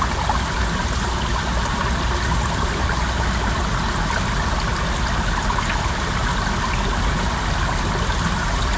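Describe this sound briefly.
A small woodland brook trickling steadily.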